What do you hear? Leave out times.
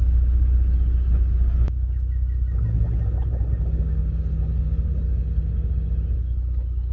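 A car's engine running at low speed while it reverses a boat trailer down a concrete slipway.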